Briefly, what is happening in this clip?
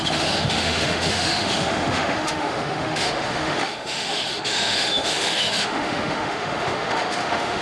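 Caterpillar D8T crawler dozer's diesel engine running steadily with track clatter.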